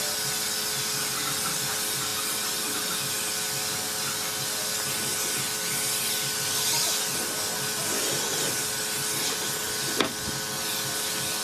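Spray gun hissing steadily as it sprays finish onto a pine bench, over a steady electric motor hum. There is a single sharp click about nine and a half seconds in.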